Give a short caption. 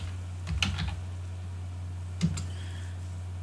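Computer keyboard being typed on: short runs of key clicks separated by pauses, over a steady low hum.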